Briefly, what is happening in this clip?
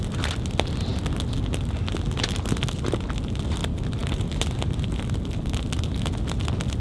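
A large open campfire of piled dry branches burning, with a dense run of sharp crackles and pops.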